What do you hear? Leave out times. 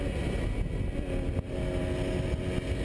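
Yamaha DT175 single-cylinder two-stroke motorcycle engine under way, its note climbing through each gear and dropping back at the gear changes several times, with wind rushing over the microphone.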